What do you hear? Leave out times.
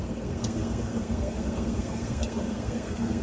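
Steady hum of a vehicle idling, heard from inside the cab during heavy rain.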